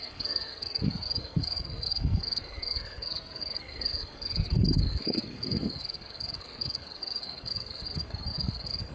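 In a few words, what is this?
insect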